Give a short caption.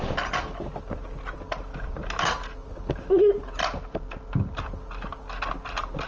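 Knocks, taps and light clatter of things being handled and put down.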